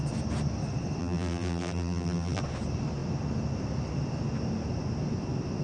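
Crickets trilling steadily in two high, unbroken tones over a low steady rumble, with a few brief clicks in the first few seconds.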